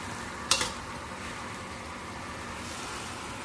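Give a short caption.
Capcay (shrimp and mixed vegetables) stir-frying in a pan: a steady sizzle.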